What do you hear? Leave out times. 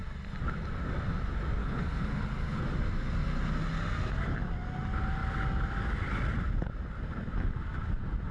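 Motorcycle engine pulling up in pitch and dropping again several times, as with acceleration through gear changes. Heavy wind buffeting on the microphone throughout.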